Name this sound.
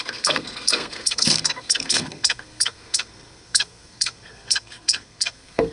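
chipmunk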